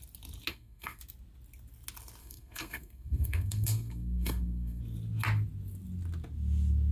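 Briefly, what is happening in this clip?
Thick clay slime with sprinkles being mixed by hand.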